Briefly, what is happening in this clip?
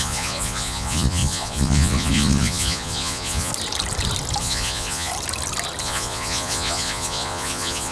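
Garden-pond waterfall: water trickling off a mossy stone ledge and splashing into the pond in a steady fine patter.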